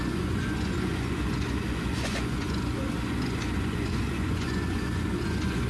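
Domestic cat purring steadily while being stroked: a low, fluttering rumble. A single sharp click about two seconds in.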